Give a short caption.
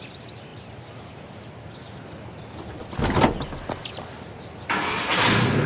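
An old sedan's engine comes on suddenly and runs steadily, preceded by a couple of sharp knocks.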